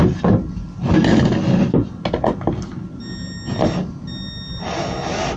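Cordless drill-driver winding in a concealed cabinet hinge's adjustment screw, with several sharp clicks of the bit and hinge in the first half. The drill motor then runs steadily from about two-thirds of the way in.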